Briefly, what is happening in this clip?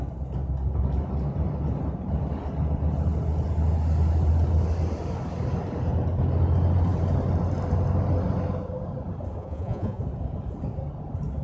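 A vehicle on the move: a low engine sound mixed with road and wind noise, swelling and easing several times.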